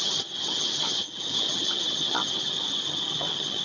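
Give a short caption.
Steady, high-pitched drone of insects, broken by a few short gaps.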